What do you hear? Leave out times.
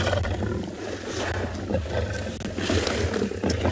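Several lions growling and snarling continuously as they feed together on a warthog kill, with frequent sharp tearing and crunching sounds from the feeding.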